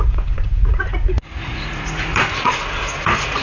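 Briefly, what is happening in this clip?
Basketball bouncing on a concrete slab and slapping into hands during a passing drill.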